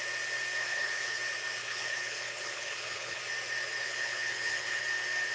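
Handheld craft heat tool blowing steadily, an even whoosh with a thin high whine, drying chalk paste on a chalkboard surface.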